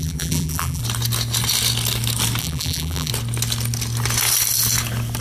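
Plastic bag crinkling and rustling with small clicks of plastic pieces being handled, as a miniature's base is taken out; the loudest rustle comes about four seconds in, over a steady low hum.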